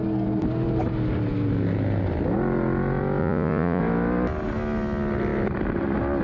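Yamaha sportbike engine heard from on board, accelerating with its pitch climbing, then dropping sharply at a gear change about four seconds in before rising again.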